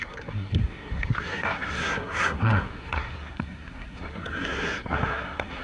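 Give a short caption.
A person eating very spicy instant noodles close to a headset microphone: small wet chewing clicks and long, noisy sniffing breaths.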